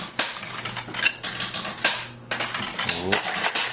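Quarters clinking and clattering in an arcade coin pusher machine, a busy run of sharp metallic clinks as coins drop and shift on the coin bed.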